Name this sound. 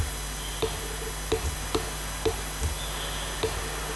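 ticking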